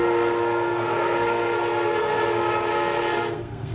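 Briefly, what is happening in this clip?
A locomotive-hauled passenger train approaching, its low rumble growing steadily louder.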